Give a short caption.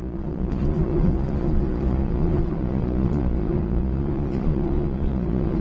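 Steady jet-engine drone with a constant hum tone, heard from inside the cabin of an Airbus A320 taxiing along the runway.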